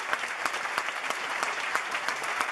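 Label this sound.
audience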